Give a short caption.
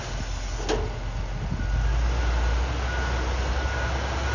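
Case 721 wheel loader's diesel engine running with a steady low drone.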